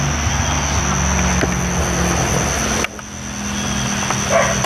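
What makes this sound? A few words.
insect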